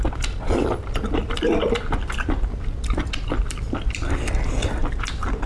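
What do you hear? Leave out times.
Chewing and biting into cooked octopus, with many short clicks of the mouth throughout.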